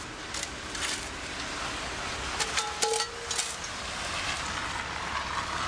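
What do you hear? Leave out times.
Scattered clicks and clinks of metal tongs moving charcoal briquettes in a foil tray and a cast iron Dutch oven being set down on them.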